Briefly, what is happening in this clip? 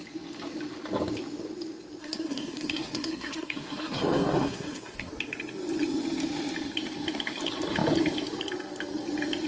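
De'Longhi drip filter coffee maker brewing.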